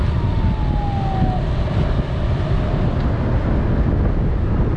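Steady wind rumble on a moving microphone, mixed with motor scooter traffic riding alongside. A single tone glides slowly downward over the first second and a half.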